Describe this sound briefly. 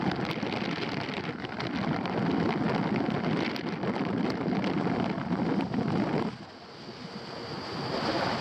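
Wind rushing and buffeting over the camera microphone of a paraglider in flight.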